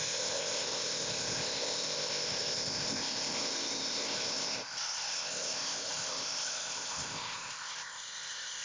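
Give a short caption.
Angle grinder cutting into a steel tube.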